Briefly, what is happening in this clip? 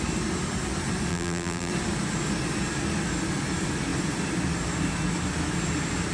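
Steady aircraft turbine engine noise with a faint high whine, running without a break.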